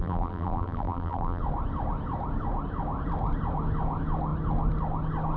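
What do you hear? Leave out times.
Hungarian ambulance siren heard from inside the vehicle over engine and road noise.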